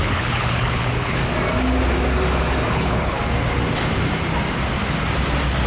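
Steady low background hum, with one sharp click about four seconds in as a screwdriver touches the sheet-metal side frame of a Canon iR copier.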